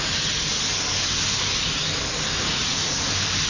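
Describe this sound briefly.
Compressed-air paint spray gun hissing steadily as paint is sprayed, over the steady low hum of the spray booth's ventilation.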